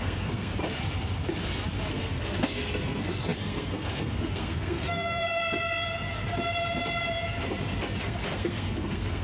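Passenger train running, heard from an open coach door: steady rolling noise with the wheels clattering over the rail joints. About halfway through a diesel locomotive horn sounds two blasts of about a second each on one steady pitch.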